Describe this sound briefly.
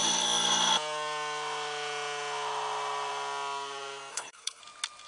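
Ryobi 8-inch bench grinder grinding steel, the wheel hissing against the metal over the motor's hum.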